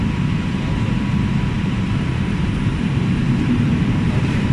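Large rotating-drum stir-fry machine running with its drum turning, a steady mechanical roar with a faint whine in it.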